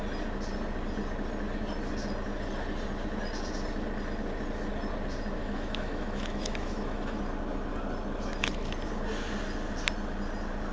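Mercedes-Benz Citaro Facelift city bus engine idling steadily while the bus stands at a stop, a constant low hum with a steady tone. A few short clicks are heard between about five and a half and nine and a half seconds in.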